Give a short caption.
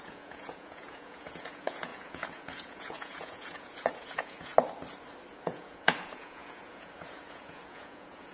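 A spoon stirring flour and ginger beer into batter in a stainless steel mixing bowl: irregular clinks and scrapes against the metal.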